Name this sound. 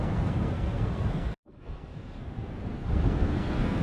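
ocean surf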